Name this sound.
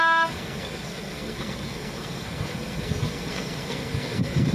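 diesel locomotive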